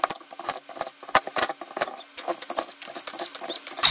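Cordless impact wrench hammering in rapid bursts as it backs out the bolts of an ATV front differential's side cover, with a steady motor hum under the clicks that stops about four seconds in.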